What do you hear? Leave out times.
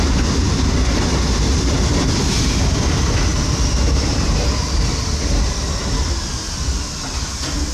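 R68/R68A subway train running along elevated tracks: a loud, steady rumble and rattle of wheels on rail.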